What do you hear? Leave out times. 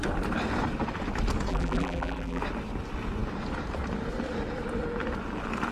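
Strong wind buffeting a helmet-mounted camera's microphone on a moving e-mountain bike, a continuous rumble over the clatter and knocks of the bike and tyres running over rocks and roots.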